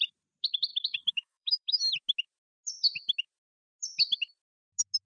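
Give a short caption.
European goldfinch singing.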